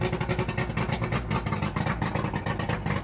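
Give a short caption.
Johnson V4 two-stroke outboard motor running steadily just after a choked cold start, its first start of the season.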